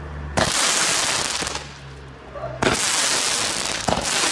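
Shots from a Veko Eruption 14 mm fountain-pot (Feuertopf) firework battery, which has no bursting charges: each shot is a sharp pop followed by a long rush of sparks. Shots come about half a second in, about two and a half seconds in, and again at the very end.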